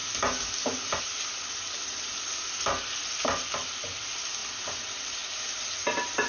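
Diced onions sizzling in oil in a stainless steel pot, stirred with a wooden spoon that knocks against the pot now and then. The onions are still pale, softening on their way to golden.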